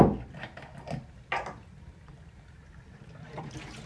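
Tap water running over a collodion glass-plate negative in a stainless steel sink, rinsing off the fixer, with two sharp knocks as the plate is handled right at the start and a few lighter clicks after. The water is a faint, steady splash under the handling sounds.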